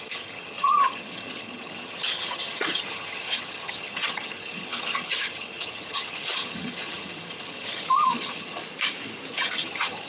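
Irregular sharp clicks and taps as long-tailed macaques drink from a tray and shift about on dry leaf litter, with two short chirps, about half a second in and again about eight seconds in, over a faint steady high whine.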